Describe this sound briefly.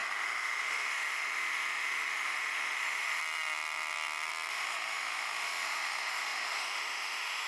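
Two-stroke nitro glow engine of a Junior 60 radio-controlled model plane running on the ground, its revs rising and falling with the throttle.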